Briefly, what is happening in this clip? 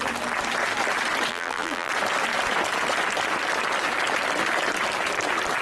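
Audience applauding, a steady, dense clapping that holds even throughout.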